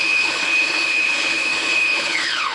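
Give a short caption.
A Ridgid 300 power pipe threader's motor runs steadily while the die head cuts threads on a spinning pipe.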